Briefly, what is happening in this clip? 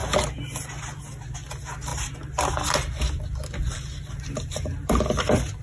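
Paper and craft materials being handled on a table.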